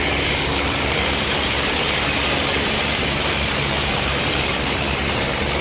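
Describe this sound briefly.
Tractor diesel engines, an Eicher 557 and a Swaraj 855, running hard under heavy load as they pull against each other in a tug-of-war.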